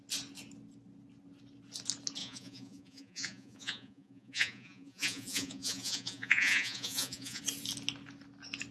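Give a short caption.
Foil wrapper being peeled and crinkled off a block of softened cream cheese by hand.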